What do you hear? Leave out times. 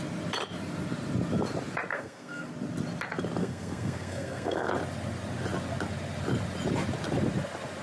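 Irregular metal-on-metal hammer blows driving the valve guides out of a truck cylinder head, with the steel guides clinking as they drop onto the concrete floor.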